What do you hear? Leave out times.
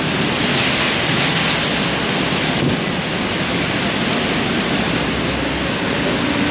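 Heavy rain falling on an open umbrella held overhead and on the wet street: a steady hiss.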